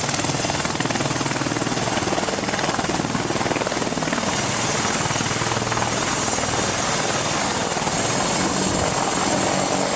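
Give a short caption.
AH-64 Apache attack helicopter's rotors and twin turboshaft engines running steadily at close range while it hovers low and lifts off.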